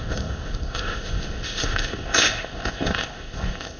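Footsteps of a person walking on an outdoor path, a scatter of soft steps with one short, loud noise about two and a half seconds in.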